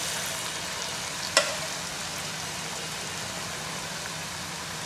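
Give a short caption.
Rice-flour chakri deep-frying in hot oil in a kadai, a steady sizzle.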